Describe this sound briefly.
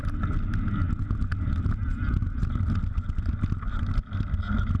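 Mountain bike riding a rough dirt trail, heard from a camera on the bike or rider: wind rumbling on the microphone, with many rattles and knocks from the bike over rocks and roots.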